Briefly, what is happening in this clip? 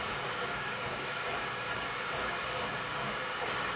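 Milling machine running with an end mill cutting a slot in a metal part as the table feeds: a steady mechanical din with a constant whine over it.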